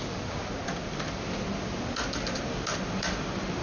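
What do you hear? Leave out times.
Sparse, irregular key taps of typing, a dozen or so short clicks in small clusters, over a steady low background hum.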